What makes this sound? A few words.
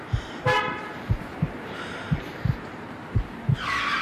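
heartbeat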